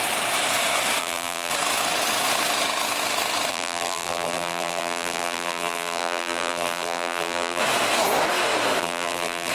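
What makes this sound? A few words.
car engine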